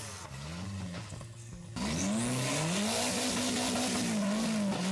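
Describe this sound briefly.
Off-road 4x4 buggy's engine revving hard, its pitch rising and falling again and again as the tyres spin in mud.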